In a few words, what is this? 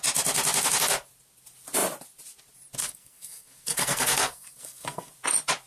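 power tool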